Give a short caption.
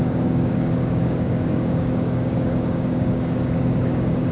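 Cabin drone of a small high-wing propeller plane in flight: the engine and propeller running steadily at one unchanging pitch.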